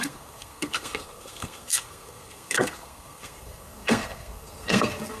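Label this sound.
bow saw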